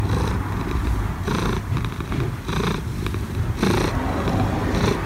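Domestic cat purring, the steady rumble swelling and easing with each breath about once a second.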